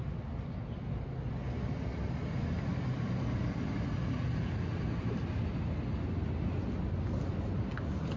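Steady low outdoor rumble, with a few faint clicks near the end.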